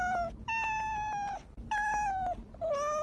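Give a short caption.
Cats meowing in a string of recorded clips.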